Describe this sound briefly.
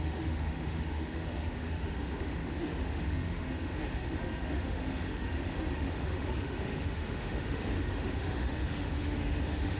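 Indian Railways freight train's open-top wagons rolling past, the steel wheels rumbling and clattering over the rails in a deep, steady roll.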